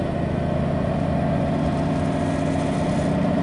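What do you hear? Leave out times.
Diesel engine of a Mercedes-Benz Citaro G articulated bus, a six-cylinder Daimler OM 457 hLA, running steadily as the bus drives.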